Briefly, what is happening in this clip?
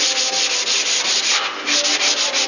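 Hand sanding of a car's steel trunk lid: a grey abrasive pad scrubbed back and forth in fast, short strokes, with a few brief pauses.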